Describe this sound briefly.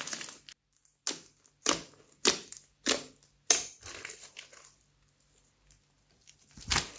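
Thick glossy slime being kneaded, pressed and stretched by hand, giving clusters of sticky clicks, crackles and pops as trapped air pockets burst.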